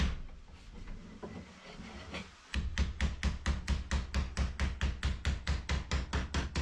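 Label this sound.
hammering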